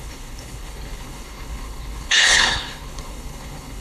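A woman's single breathy sigh about two seconds in, fading away over quiet room tone.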